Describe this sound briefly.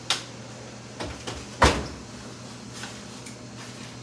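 Lidded meatloaf pan being handled and set down: light clicks and knocks.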